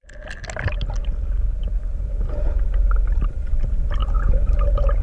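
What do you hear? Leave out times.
Muffled rushing and gurgling of seawater against a submerged camera, heavy in the low end with scattered clicks and a faint steady hum.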